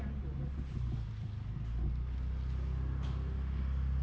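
Steady low engine hum that grows a little louder toward the end, with a few light knocks.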